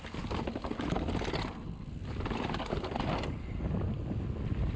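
Mountain bike clattering and jolting down a flight of steps, in two runs of rapid knocks and rattles, with wind noise on the microphone.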